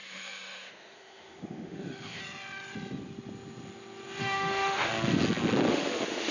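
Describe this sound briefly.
Goblin 380 electric radio-controlled helicopter flying, its main rotor blades and motor whining.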